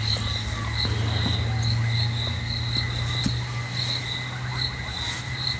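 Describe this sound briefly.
Cricket chirping in a steady train of evenly spaced, high-pitched chirps, over a low steady hum.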